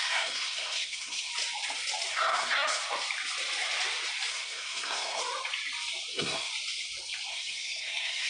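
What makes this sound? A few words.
pig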